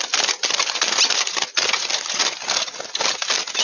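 Azulão (ultramarine grosbeak) fluttering and scrambling in alarm inside its cage as a snake attacks, a rapid irregular clatter and rustle of wings against the bars, with a few short high chirps.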